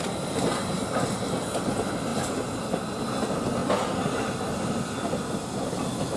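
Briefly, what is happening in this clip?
Passenger coaches of a steam train rolling past close by behind Norfolk and Western steam locomotive No. 475: a steady rumble of wheels on rail with scattered clicks over the rail joints.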